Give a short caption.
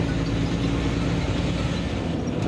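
Bus engine running steadily with road noise, heard from inside the moving bus.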